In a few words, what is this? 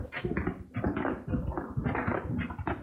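footsteps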